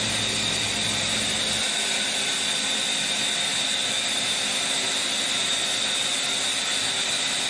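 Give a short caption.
Makino A71 horizontal machining center running under power: a steady mechanical whine with a high tone over a hiss.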